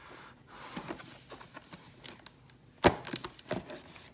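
Hands handling a cardboard shipping box, with scattered light scrapes and taps and one sharp knock about three seconds in.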